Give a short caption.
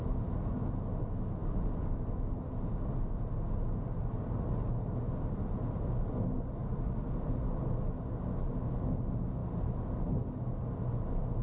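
Ford Fiesta ST driving along at speed: a steady, unbroken engine and road rumble.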